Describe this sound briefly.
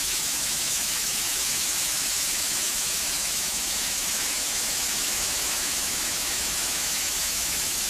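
Heavy tropical-storm rain pouring down on a pool, patio and palm trees: a loud, steady hiss.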